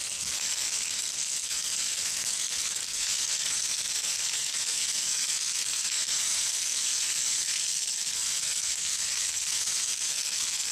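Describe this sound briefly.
Dry grass and brush burning in a prescribed fire: a steady, dense crackle and hiss.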